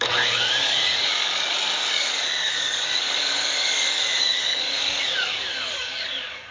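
A DeWalt 12-inch sliding compound miter saw with a new Diablo 44-tooth blade clicks and spins up with a rising whine. It crosscuts a 2x10 board at full speed, then winds down with a falling whine over the last couple of seconds.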